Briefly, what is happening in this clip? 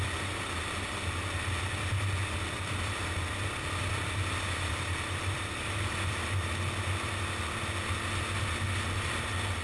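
Go-kart engine running steadily, heard from a camera mounted on the kart.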